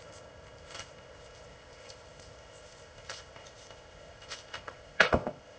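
Light clicks and taps of Ritz crackers being taken out of their package, with a louder knock and rustle about five seconds in, over a low steady hum.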